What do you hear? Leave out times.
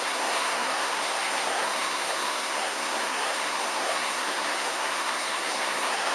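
Forest creek rushing over rocks in small rapids: a steady, even rush of water.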